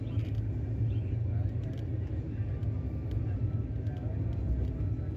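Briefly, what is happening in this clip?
Steady low rumble of a moving passenger train heard from inside the coach, with many small clicks and rattles over it. Faint voices come and go in the background.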